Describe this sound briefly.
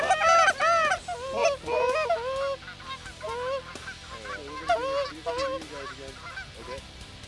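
Canada goose honking.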